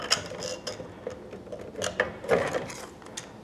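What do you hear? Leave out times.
Hard plastic clicking and tapping as small 3D-printed parts are pressed into a printed model and the model is handled.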